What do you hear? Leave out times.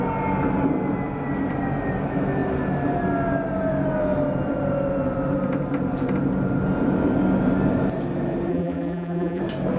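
Alstom Citadis 302 low-floor tram running, heard from on board: a steady rumble and hum.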